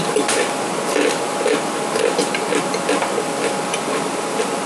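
Freshly baked soda bread, its crust crackling with small irregular clicks, about two a second, as a piece is pulled apart and picked at with the fingers. The clicks thin out and grow fainter in the last second or so.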